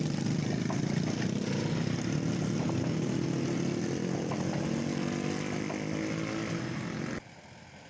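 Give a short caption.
Wind buffeting the microphone hard on an open beach.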